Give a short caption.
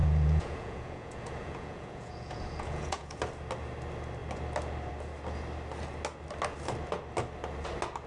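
Plastic clicks, taps and knocks as a Toshiba Satellite L355 laptop's keyboard and plastic trim strip are handled and pressed back into place, ending in a quick run of clicks.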